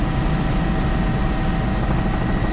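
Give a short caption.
Helicopter in flight: a steady, loud, deep rumble of rotor and engine with several constant high-pitched whines over it, unchanging throughout.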